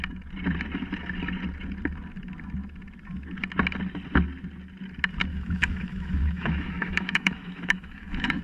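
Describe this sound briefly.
Mountain bike rolling fast down a dry, leaf-covered dirt trail, heard from a camera mounted on the bike: a steady rumble of tyres on earth and leaves, with frequent sharp clacks and rattles as the bike jolts over bumps.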